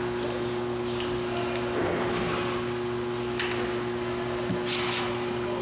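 Steady hum of a Wexxar BEL 252 packaging machine running, with a few sharp clicks and short rattles as its crank handle and roller guide are adjusted by hand.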